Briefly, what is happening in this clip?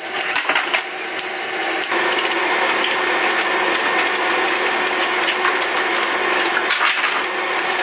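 Steel tie-down chains clinking and rattling as they are handled and hooked to floor fittings in an aircraft cargo hold.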